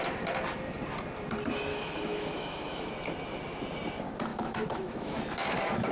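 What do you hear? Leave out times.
Typing on a laptop keyboard: soft key clicks in short, irregular runs with pauses between.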